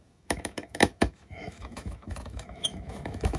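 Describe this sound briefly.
Small screwdriver and plastic servo hatch cover being worked into a foam RC plane wing: scattered light clicks, taps and scraping.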